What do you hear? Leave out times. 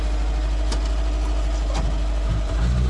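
Off-road vehicle's engine idling, heard from inside its cab.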